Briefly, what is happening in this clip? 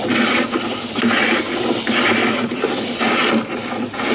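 Sewer inspection camera's push cable being worked back and forth against a blockage in the line.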